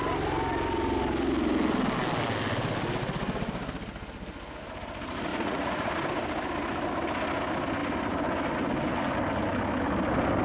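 AS532 Cougar military transport helicopter flying a display, its main rotor and turbines running with a dense, steady noise. The sound fades briefly about four seconds in, then comes back at full strength.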